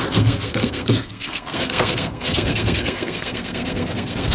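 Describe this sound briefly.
Hand wet sanding of marine finish primer with 320-grit sandpaper around a boat's rudder gudgeon fittings: a steady scratchy rubbing of paper on the wet primed surface in uneven strokes.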